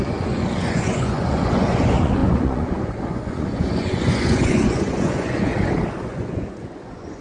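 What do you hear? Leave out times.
Wind rushing over the microphone of a camera carried on a moving bicycle, with a low road and traffic rumble.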